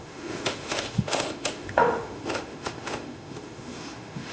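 Victor adding-listing machine's mechanism worked by hand: a quick run of sharp mechanical clicks and clatter lasting about two and a half seconds.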